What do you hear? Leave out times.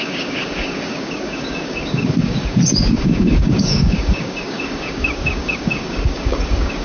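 Outdoor river ambience: steady flowing-water noise.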